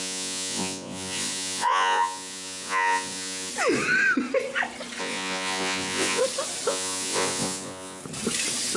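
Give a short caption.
Kitchen sink tap running.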